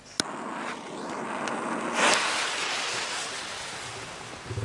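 A sharp crack about half a second in, then a hissing rush that swells and slowly fades: the fuse of a 2.5-inch salute shell lit and burning. Quick low thuds of footsteps come in near the end.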